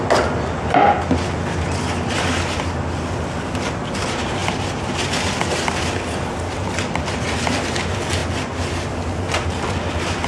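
A sharp knock on a hard countertop about half a second in, just after a lighter one, as a knife and its sheath are set down. Then a paper towel rustles and rubs as it is wiped along the knife's stainless steel blade.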